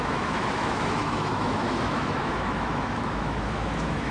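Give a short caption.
Road traffic passing: cars and a van going by.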